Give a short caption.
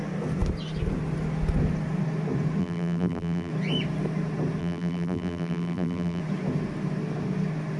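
Steady low mechanical hum throughout.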